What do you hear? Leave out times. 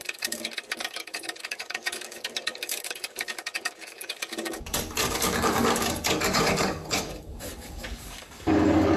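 Crackling scrapes as loose bark is picked off a stopped piece of firewood on a wood lathe.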